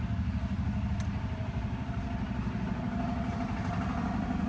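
Steady low mechanical hum of a running motor, with a single short click about a second in.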